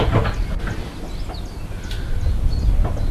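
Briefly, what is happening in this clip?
A few faint knocks and clicks.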